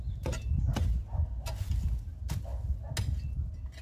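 Metal garden hoe chopping down into soil and cut grass in a planting pit, about six sharp strikes at an uneven pace, working the weeds into the earth so they rot as compost.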